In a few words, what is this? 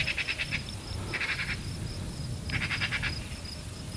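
insect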